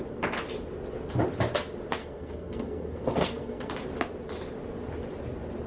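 Several ceiling fans, the Hunter Silent Breeze among them, running on high with a steady hum. Over the hum come irregular sharp clicks and knocks, thickest in the first two seconds and again about three and a half seconds in.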